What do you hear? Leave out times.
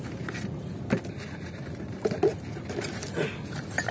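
A few light taps, clicks and rustles scattered over a steady low background rumble.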